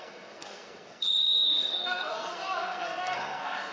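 A wrestling referee's whistle gives one loud, steady blast a little over a second in, lasting under a second, then voices and chatter fill the hall.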